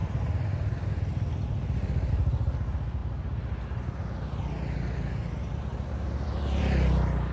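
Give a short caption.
Motorbikes and cars passing one after another on a paved road.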